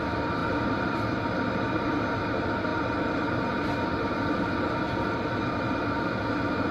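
Vevor V4 toolbox diesel heater running steadily on high, an even combustion and fan noise with no spitting or sputtering while it is cut over from grid power to a power station's battery backup.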